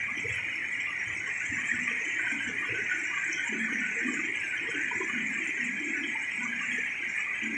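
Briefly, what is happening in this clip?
Small stream splashing down a series of low rock cascades, a steady rushing of water.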